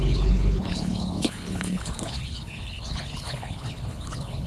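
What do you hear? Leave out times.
Many short, high animal chirps over a faint low rumble, with water sloshing as a person wades in shallow water.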